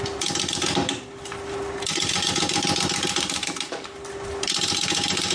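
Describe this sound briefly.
Bowl gouge cutting a spinning blank of hard cherry plum on a wood lathe.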